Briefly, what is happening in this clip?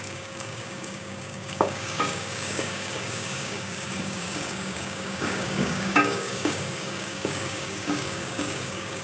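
Drumstick pieces and onion-tomato masala sizzling in a non-stick kadai, stirred with a wooden spatula that scrapes and knocks against the pan now and then over a steady frying hiss.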